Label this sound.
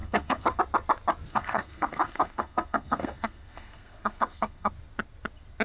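chicken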